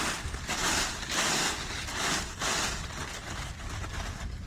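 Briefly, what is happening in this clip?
Dry fallen leaves crunching and rustling as hands dig through leaf litter to pull up a wild onion.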